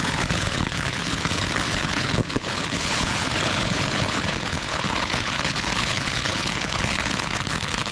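Consumer fireworks going off, a dense, unbroken crackle with one sharper crack a little under two and a half seconds in.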